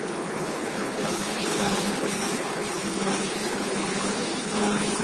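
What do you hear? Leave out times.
Honeybee colony buzzing on the frames of an open hive: a steady hum of many bees.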